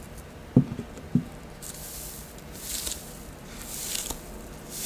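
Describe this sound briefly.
Close-miked ASMR handling sounds.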